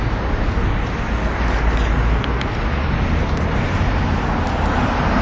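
Street ambience of road traffic: a steady rumble of passing cars that grows a little louder near the end.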